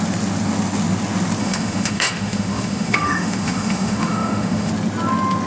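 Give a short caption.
Beef sizzling on a yakiniku table grill's wire mesh over charcoal.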